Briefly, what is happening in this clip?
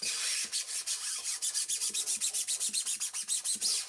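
A hand rubbing an adhesive stencil down onto a painted wooden board in quick, rhythmic back-and-forth strokes, smoothing it flat before stenciling.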